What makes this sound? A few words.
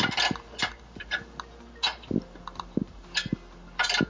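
spanner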